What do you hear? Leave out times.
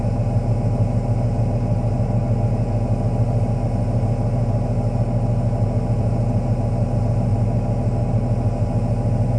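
A wheel loader's diesel engine idling steadily, heard from inside its cab.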